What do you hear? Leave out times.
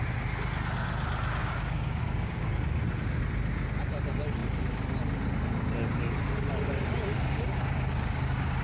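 Station wagon's engine running at low speed, pulling a loaded car trailer close by. It is a low, steady hum that grows louder.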